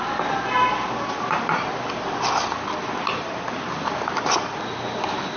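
Cardboard phone packaging being handled: scattered light taps, clicks and rustles as paper inserts and accessories are lifted out of the box and set down.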